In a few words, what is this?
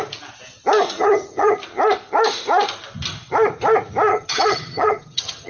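dog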